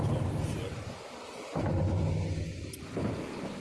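Thunder rumbling: a low rumble that eases off, then a second, sharper peal about two seconds in that dies away over a second or so.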